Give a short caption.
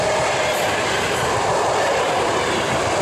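ЭП1М electric locomotive with a passenger train approaching and growing louder.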